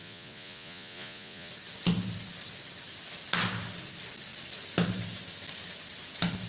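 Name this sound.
dough handling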